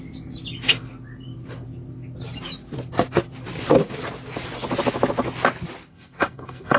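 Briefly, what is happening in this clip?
A plastic scoop scraping up live mealworms from a wooden tray and pouring them into a plastic bucket: dry rustling and pattering.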